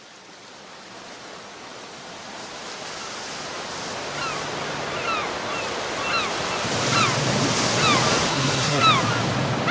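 Ocean surf washing on a beach with wind, fading in from silence and growing steadily louder. From about halfway, repeated short falling bird calls and a low steady hum join in.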